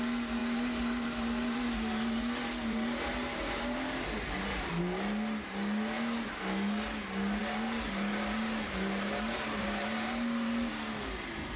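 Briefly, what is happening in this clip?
Car engine held at high revs during a burnout, with tyre noise.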